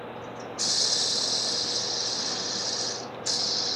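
Light-up fidget spinner whirring as it is spun in the hand, a high hiss. It starts sharply about a second in, drops away briefly near the end, and starts again sharply.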